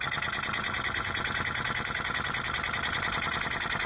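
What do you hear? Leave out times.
Homemade single-cylinder, single-acting pneumatic piston engine running smoothly on compressed air, a rapid, even mechanical beat with each stroke.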